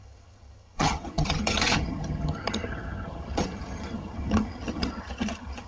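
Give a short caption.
Hands handling the saw's small laser-sight battery housing and its AAA batteries.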